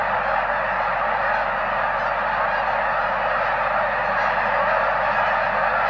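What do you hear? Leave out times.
Large flocks of geese honking, a dense chorus of overlapping calls.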